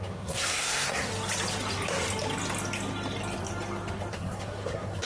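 Soaked basmati rice and its water poured through a metal sieve into a stainless steel sink as the rice is drained. There is a loud rush of water about half a second in, then a quieter, steady draining.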